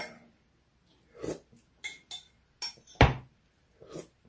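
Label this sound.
spoon and bowl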